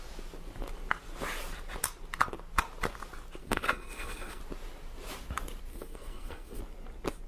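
Close-miked eating of ice cream with crisp chocolate pieces: irregular sharp crunches and crackles as the pieces break between the teeth, with the metal spoon scraping and clicking in the paper tub.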